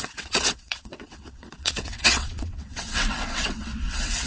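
A strip being pulled and torn off the pages of a book, with a few short rips, then the pages rustling as the book is lifted and handled.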